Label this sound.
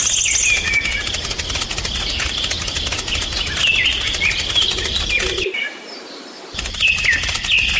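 bird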